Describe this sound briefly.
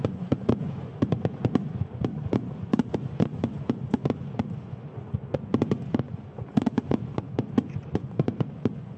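Star mine fireworks barrage.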